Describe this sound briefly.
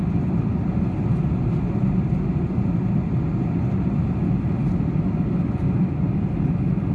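Steady low roar of a Boeing 747-400's cabin in cruise flight: jet engines and rushing airflow heard from an economy seat.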